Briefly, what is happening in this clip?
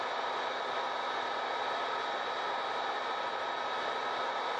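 Steady, unchanging whir of a running machine, like a blower or fan, with a thin high hum running through it.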